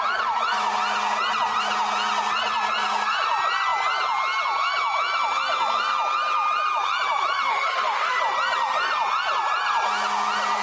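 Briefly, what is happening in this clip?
Several fire-truck and rescue-squad sirens sounding at once.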